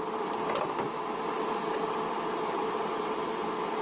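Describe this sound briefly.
A steady machine hum with a few faint tones.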